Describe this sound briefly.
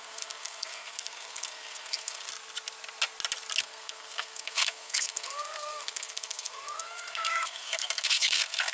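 Sped-up timelapse audio of bench work: a rapid scatter of clicks and knocks from plywood and bar clamps being handled, mixed with short squeaky chirps, all shifted high in pitch with no low sound left.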